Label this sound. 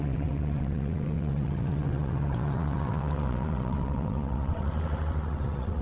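vehicle engine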